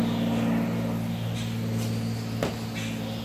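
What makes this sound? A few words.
bird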